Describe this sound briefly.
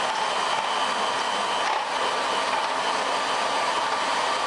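A plunge router running with a dust-extractor hose attached.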